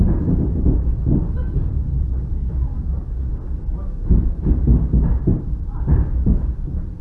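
Electric commuter train running along the track, heard from inside the carriage: a steady low rumble, with a run of irregular knocks of the wheels over rail joints about three and a half to six seconds in.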